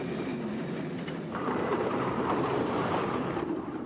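Railroad car rolling on the rails: a steady rumble of wheels and truck that becomes fuller and brighter about one and a half seconds in.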